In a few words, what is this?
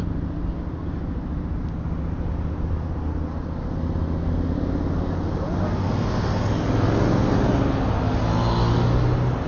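traffic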